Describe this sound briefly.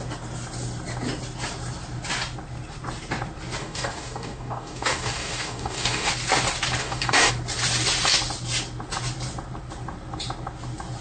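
Gloved fingers tapping and pressing rhinestones onto an epoxy-coated tumbler: scattered light taps and clicks, a few sharper ones, over a faint steady low hum.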